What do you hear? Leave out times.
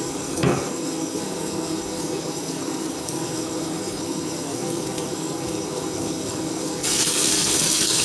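Tap water running into a stainless steel sink and splashing over a metal probe held in the stream.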